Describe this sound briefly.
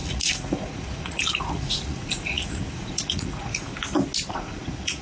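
Close-miked chewing of grapes: faint, irregular wet mouth clicks and squishes.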